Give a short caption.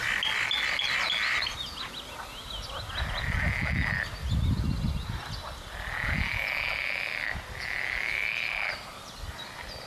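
Pond frogs croaking in rattling runs.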